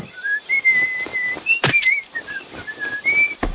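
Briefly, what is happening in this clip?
A person whistling a short, wandering tune in held notes, with three sharp knocks in between.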